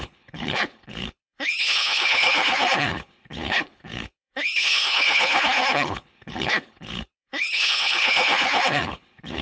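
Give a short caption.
Horse neighing.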